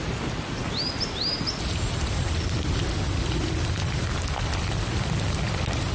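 Campfire of sticks crackling with scattered sharp pops over a steady outdoor hiss. A bird gives two short rising chirps about a second in.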